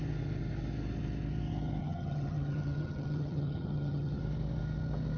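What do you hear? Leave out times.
A Wacker Neuson ride-on tandem roller's engine running steadily as the roller drives over and compacts loose crushed asphalt, with scattered sharp clicks over the drone.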